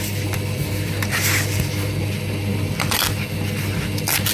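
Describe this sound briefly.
Paper-creasing machine running with a steady low hum.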